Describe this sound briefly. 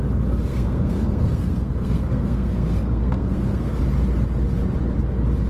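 Steady low rumble inside a Shinkansen bullet-train car standing at the platform, with a few short clicks late on as the train starts to move off.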